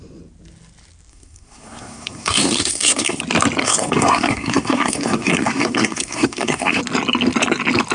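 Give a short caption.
Close-miked bite into a kielbasa sausage.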